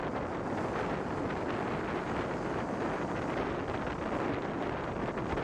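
Steady wind rush buffeting the microphone on a moving motorcycle, with vehicle noise underneath.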